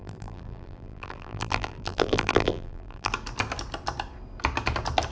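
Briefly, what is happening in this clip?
Typing on a computer keyboard.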